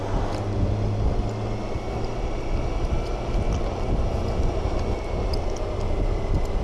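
Motorcycle riding at road speed: wind rushing over a helmet-mounted microphone, with the BMW K1600GTL's inline-six engine running steadily underneath.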